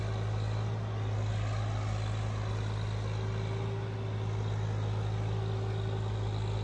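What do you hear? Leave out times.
Swaraj 855 tractor's three-cylinder diesel engine running steadily under heavy load as it pulls a fully loaded trolley of soil.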